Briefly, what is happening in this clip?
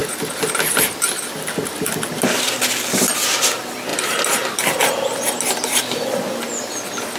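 Palette knife scraping and spreading oil paint, on the painting board and on the palette, in a run of short scraping strokes.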